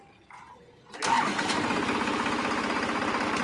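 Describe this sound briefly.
New Holland 3630 Plus tractor's turbocharged diesel engine starting.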